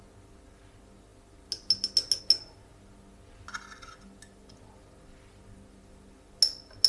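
Metal teaspoon tapping and clinking against the rim of a copper cezve and a small coffee cup while the foam of Turkish coffee is spooned into the cup. The taps come in two quick runs of light, ringing ticks, one about one and a half seconds in and another near the end.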